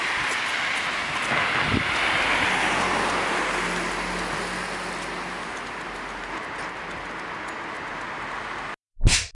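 Street traffic noise with a motor vehicle passing, a steady rushing noise with an engine hum in the middle. It cuts off suddenly near the end, followed by two loud, short hits in quick succession.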